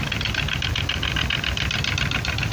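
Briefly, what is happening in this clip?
Two wooden woodpecker toys on springs bouncing down a wooden pole. They make a rapid, continuous wooden clicking as each bird's collar catches and slips on the dowel.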